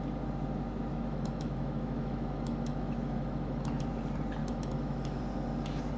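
Scattered light clicks from working a computer's mouse and keys, several in quick pairs, over a steady low electrical hum.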